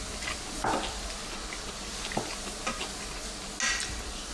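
Chopsticks tapping and scraping in a pan or dish: four or five light clicks, the sharpest about three and a half seconds in, over a faint steady hiss.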